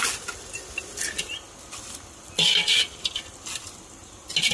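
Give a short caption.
Wooden chopsticks tapping and scraping in a black wok as white coconut strips are lifted from a woven tray and dropped into the pan. Faint, irregular clicks and scrapes with short pauses between them.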